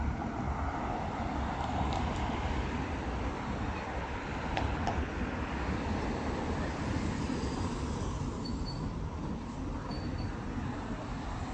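Steady city traffic noise: a low rumble and hiss of passing vehicles, with a few faint ticks and two short high beeps later on.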